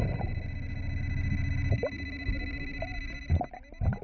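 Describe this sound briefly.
A diver breathing underwater through a regulator fed by a surface-supplied hookah hose: several breaths, the inhalations drawing a steady whining squeal and the exhalations letting out rumbling bubbles with a falling pitch.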